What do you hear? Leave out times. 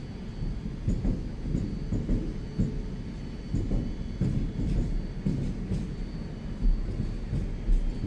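Train running through a railway station.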